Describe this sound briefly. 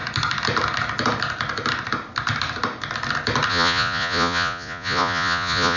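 Continuous fast typing on a RAMA M60-A mechanical keyboard with unlubed Holy Mint Panda tactile switches (Yok Mint Panda housings, Halo stems, 67 g Cherry MX gold-plated springs): a dense run of key clacks broken by a few brief pauses.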